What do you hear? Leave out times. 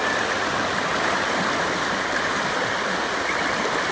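Shallow, rocky river rushing steadily over riffles and small rapids.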